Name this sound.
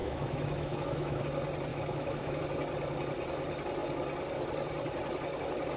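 sewing machine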